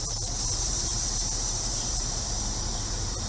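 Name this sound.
cicada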